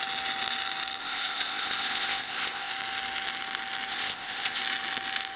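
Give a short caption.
Shielded metal arc (stick) welding with a 1/8-inch E7018 electrode: the arc crackles steadily as a vertical-up bead is run with a small circular weave.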